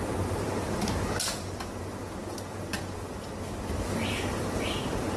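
Sharp clicks of a metal hand lemon squeezer and spoon against a mixing bowl, the loudest about a second in, over a steady hiss. Near the end come two short scrapes as a spoon stirs the grated potato mixture.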